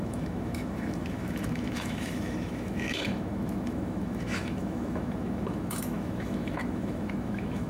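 Knife and fork cutting slices from a grilled bone-in ribeye steak on a plate, heard as scattered light clicks and scrapes of the cutlery. The loudest click comes about three seconds in.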